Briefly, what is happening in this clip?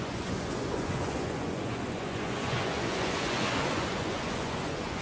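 Ocean surf.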